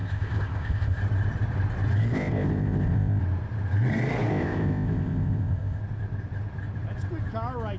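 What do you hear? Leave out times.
1971 Plymouth GTX's 440 cubic-inch V8.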